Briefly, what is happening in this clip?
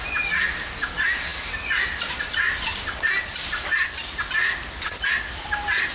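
Helmeted guineafowl calling.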